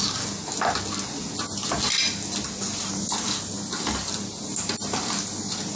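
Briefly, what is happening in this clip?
A hand mixing marinated barramundi pieces in a stainless steel bowl: irregular wet knocks and scrapes of fish against the steel.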